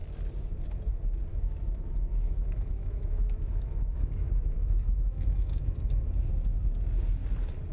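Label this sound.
car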